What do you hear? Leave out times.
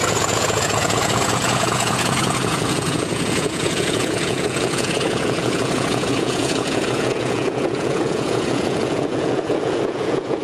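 Class 50 diesel-electric locomotive 50002 'Superb'.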